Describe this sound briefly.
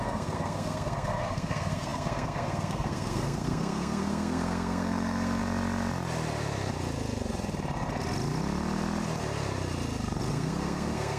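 Flathead Briggs & Stratton 5 hp single-cylinder engine running and hunting.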